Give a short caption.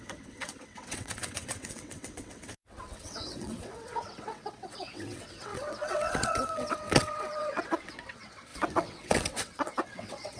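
Chickens clucking, with a rooster crowing now and then, heard in several short cut-together stretches.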